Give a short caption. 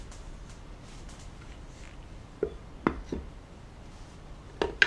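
About ten scattered clinks and knocks of tableware.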